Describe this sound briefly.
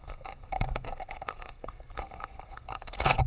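A tit pecking and scrabbling at the trail camera's housing.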